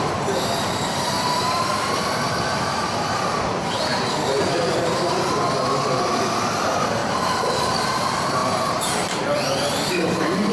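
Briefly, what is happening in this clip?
Several electric RC cars racing, their motors and gears giving a steady whine whose pitch slowly rises and falls with the throttle.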